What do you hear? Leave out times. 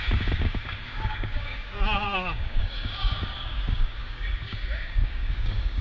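Ice hockey skates scraping and gliding on rink ice, under a steady low rumble on a helmet-mounted microphone, with scattered sharp knocks of sticks and puck.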